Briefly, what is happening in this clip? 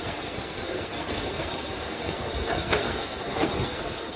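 Alstom Movia R151 metro train standing at the platform with a steady hum while its doors and the platform screen doors close.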